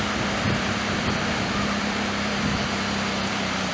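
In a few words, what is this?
quad bike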